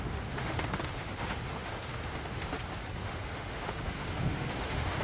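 Wind rumbling on the microphone, with a faint hiss and a few faint scattered clicks.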